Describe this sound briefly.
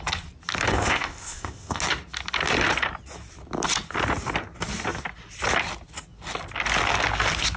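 Glossy paper pages of a sticker album being turned and handled.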